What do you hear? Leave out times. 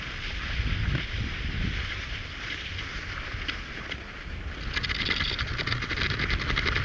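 Cross-country skis hissing as they glide over packed snow, with scattered clicks.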